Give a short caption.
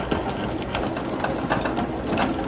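Hand-cranked two-frame stainless steel honey extractor spinning honey out of uncapped frames: a steady mechanical whirr and rattle with many small ticks.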